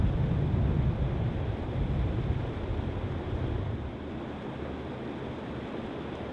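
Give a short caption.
Water pouring over a curved lock overflow weir and churning in the pool below: a steady rushing.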